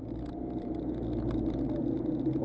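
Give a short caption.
Car engine and road noise heard from inside the cabin, a steady low rumble.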